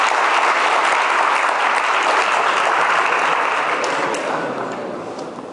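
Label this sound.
applause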